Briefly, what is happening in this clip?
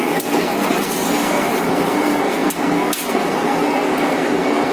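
High-speed roll forming machine running, its rollers forming steel strip into POP false-ceiling channel: a loud, steady running noise with a low hum and a faint higher whine, dotted with irregular metallic clicks and clinks.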